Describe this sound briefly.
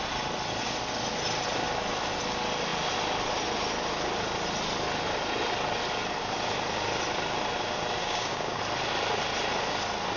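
Airbus EC135 P2+ helicopter running on the ground with its main rotor turning: a steady turbine whine from its twin Pratt & Whitney PW206B turboshafts over a constant rotor rush.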